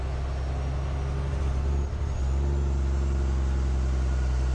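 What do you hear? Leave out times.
Heavy truck's diesel engine running with a steady, loud low drone.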